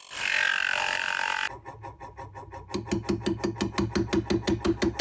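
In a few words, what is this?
wood lathe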